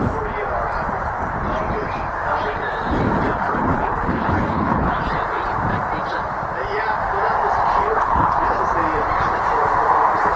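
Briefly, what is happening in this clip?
Indistinct voices under a constant rushing noise.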